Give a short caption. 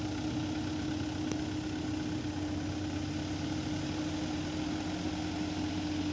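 Light dump truck's diesel engine running steadily as its hydraulic hoist raises the loaded tipper bed, with a constant low hum and a steady tone above it.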